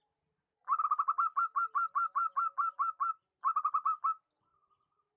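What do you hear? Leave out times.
Female zebra dove (perkutut) calling to attract a male.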